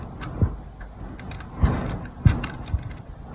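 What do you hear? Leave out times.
Scattered small plastic clicks and the rustle of cables being handled as connectors are plugged into the back of a car stereo head unit.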